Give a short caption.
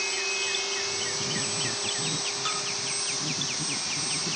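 Steady high-pitched chorus of insects chirping and buzzing over a field. Under it runs the faint, even hum of a distant RC plane's motor and propeller, its pitch wavering slightly as it flies.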